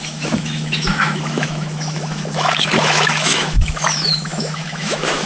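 Water sloshing and trickling with scattered small splashes as a person wades through shallow slough water, with a single low thump about three seconds in.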